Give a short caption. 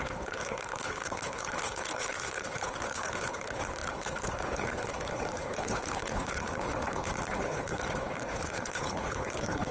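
Riding an electric bike along paved track: steady wind rush and tyre and road noise picked up by the bike-mounted camera.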